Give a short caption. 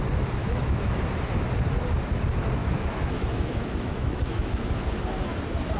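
Steady wash of a steam paddle boat under way: water rushing and churning along the hull, with wind buffeting the microphone.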